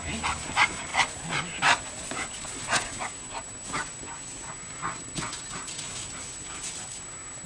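A dog running across a grass yard: a string of short, quick breaths and paw sounds, frequent and louder at first, then thinning and fading toward the end.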